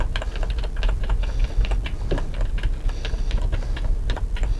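Keys of a TRS-80 Model 100 keyboard being pressed one after another, about four or five a second, in a quick run of light clicks as each key is tested in turn after a repair of its dead traces.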